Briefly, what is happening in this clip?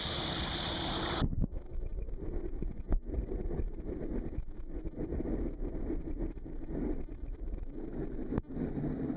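Water pouring through a creek cascade: a steady, loud rushing hiss.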